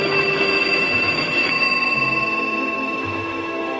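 A telephone ringing, one unbroken, steady high-pitched ring.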